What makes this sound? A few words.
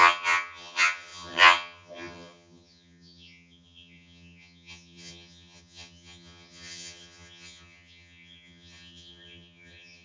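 dog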